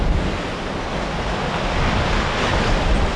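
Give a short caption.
Wind rushing over the microphone in low gusts, with a steady outdoor rush.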